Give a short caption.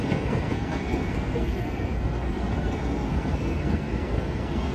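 A CSX freight train's cars rolling past at trackside, the wheels clattering over the rail joints in a steady clickety-clack.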